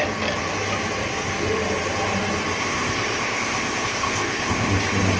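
Steady hiss of a gas stove burner and masala frying in oil in an aluminium pot, with a brief louder noise right at the start.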